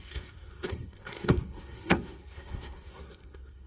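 Footsteps and knocks from the handheld camera while walking, a series of short sharp taps roughly half a second apart, the loudest about a second and a half and two seconds in.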